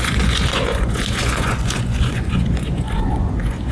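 Crisp crust of a fried potato dough ball crackling and tearing as it is pulled apart by hand. The crackles come thick over the first couple of seconds, then thin out.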